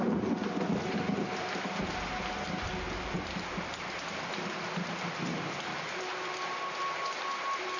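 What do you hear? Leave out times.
Rain falling steadily.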